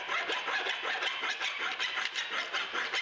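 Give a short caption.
Hand file rasping in quick, steady strokes across the edge of a small cut-out aluminium part.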